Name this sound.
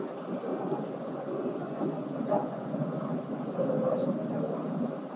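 room noise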